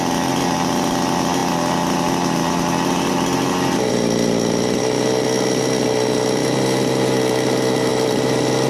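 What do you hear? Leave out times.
Petrol two-stroke chainsaw running at high revs, steady throughout.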